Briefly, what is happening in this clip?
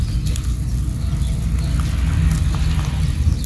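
Domestic chickens clucking and calling in short scattered bouts as they crowd round to peck at corn, over a steady low rumble.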